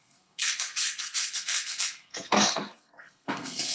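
A lime being zested on a grater: a quick run of about ten rasping strokes, some seven a second. A single sharp knock follows, and a tap starts running near the end.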